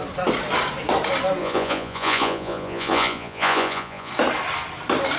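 Metal tools, a shovel blade among them, striking and scraping a freshly laid cold-mix asphalt pothole patch as it is tamped and worked down: a string of sharp metallic clinks, irregular, about one to two a second.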